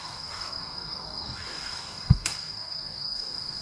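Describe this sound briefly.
Steady high-pitched drone of insects in a pasture.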